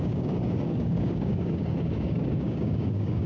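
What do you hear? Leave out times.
Honda Click 125i scooter's single-cylinder engine running steadily at cruising speed, with wind rushing over the microphone.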